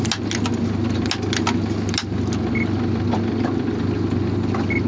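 Boat engine idling with a steady low hum, broken by three sharp clicks about a second apart in the first half, and two short high chirps later on.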